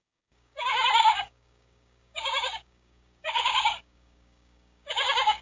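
A sheep bleating four times, each bleat a wavering baa of well under a second, a second or so apart.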